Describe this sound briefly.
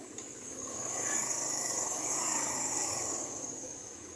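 A Suzuki GN125's single-cylinder four-stroke engine runs as the motorcycle rides along, under a rushing noise of wind on the microphone.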